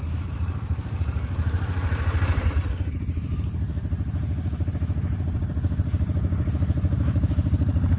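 Off-road vehicle engine running steadily with an even, rapid firing pulse, getting somewhat louder near the end.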